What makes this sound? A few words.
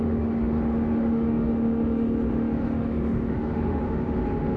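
jet engine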